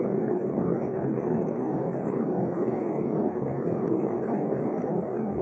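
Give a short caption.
Steady cabin noise inside an Airbus A330-300 in flight: the low, even drone of its Rolls-Royce Trent 700 engines mixed with the rush of air along the fuselage, heard from a window seat.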